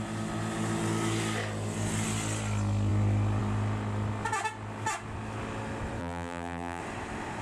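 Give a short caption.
Large diesel bus labouring up a steep climb, its engine running loud under load and growing as it comes closer, with a horn sounding.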